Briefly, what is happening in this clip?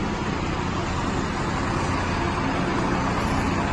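Convoy of army trucks driving past on a street, engines running with a steady low hum under road noise.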